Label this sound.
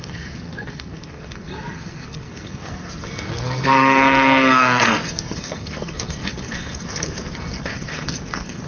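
cow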